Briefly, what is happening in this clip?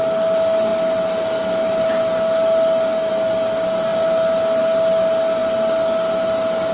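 LG canister vacuum cleaner running steadily with a constant high motor whine while it sucks over a tiled floor.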